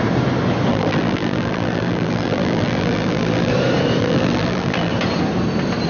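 Steady exhibition-hall noise with a Jeep Wrangler driving slowly past on the indoor dirt test track. Two pairs of sharp clicks cut through, about half a second in and again about four and a half seconds in.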